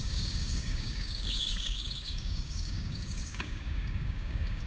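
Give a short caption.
Electric go-kart driven hard on a smooth concrete track, heard from the kart itself: a steady low rumble of the chassis and air on the camera.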